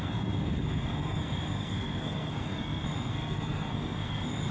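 Steady low engine drone with a thin, steady high whine held on top.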